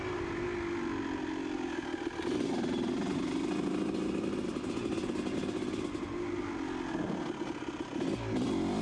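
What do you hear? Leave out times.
Single-cylinder two-stroke Honda CR250R dirt-bike engine with an aftermarket pipe, ridden on a trail, its pitch climbing and dropping over and over as the throttle is opened and closed, with a few short drops in level.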